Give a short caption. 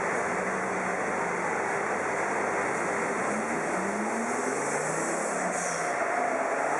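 Steady, loud roar of a chassis dyno's large ducted cooling fan blowing air at the front of a car.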